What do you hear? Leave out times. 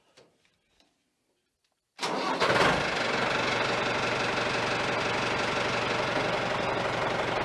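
A few faint scattered sounds.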